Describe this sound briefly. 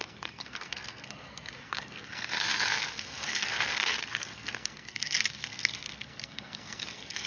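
Crinkling and rustling as white fertilizer granules are handled and scattered by hand among okra plants and dry vegetation.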